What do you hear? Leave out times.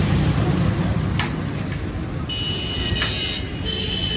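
Road traffic rumble.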